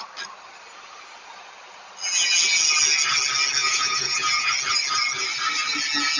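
Grinding on car leaf-spring steel: short, uneven bursts of grinding stop about half a second in. From about two and a half seconds in there is a steady, loud, high-pitched grind.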